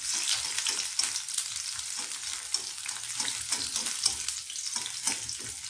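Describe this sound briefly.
Chopped garlic and red chili sizzling in hot oil in a stainless steel wok, stirred with a metal spatula that scrapes and taps the pan.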